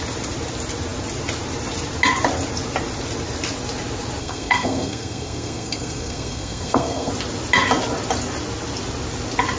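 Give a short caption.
Paneer pieces sizzling in shallow oil in a pan.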